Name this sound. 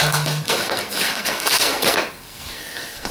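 plastic packaging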